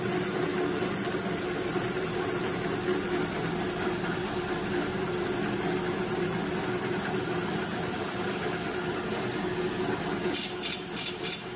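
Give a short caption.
Heidelberg paper folding machine running with a steady mechanical hum.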